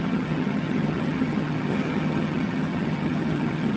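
Steady machine hum with a constant low tone and an even hiss above it, unchanging throughout.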